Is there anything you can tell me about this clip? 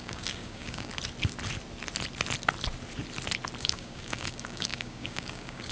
Sound effects > Human sounds and actions
Sexual Stroking Sounds, Wet
Recorded for use primarily in nsfw sound productions for VAs and nsfw audio creators! Always happy to hear about projects my sounds are used in, but not necessary at all!